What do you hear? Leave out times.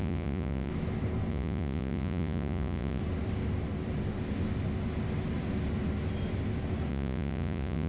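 Heavy diesel harvest machinery running steadily: a low engine drone with a constant hum over it.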